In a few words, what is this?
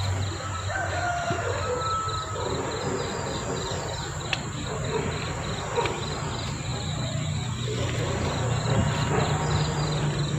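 insect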